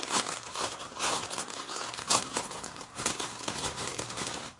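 Paper gift bag crinkling and rustling as it is opened and its contents handled, in irregular crackles with a few sharper ones.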